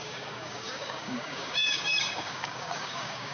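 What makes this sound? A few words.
monkey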